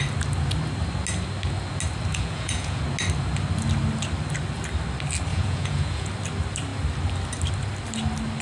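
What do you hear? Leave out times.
Metal utensil stirring a thick paste in a ceramic bowl, with frequent irregular clinks and scrapes of the metal against the bowl.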